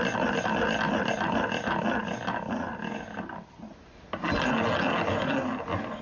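Rhombic-drive Stirling engine spun by hand, its crank linkage and roller bearings whirring and rubbing as it coasts down over about three seconds. A second spin about four seconds in runs down again, more briefly.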